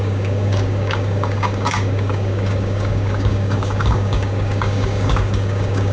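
Light scattered clicks and ticks of a hex driver turning a small screw into an aluminium motor mount, with one sharper click about two seconds in, over a steady low hum.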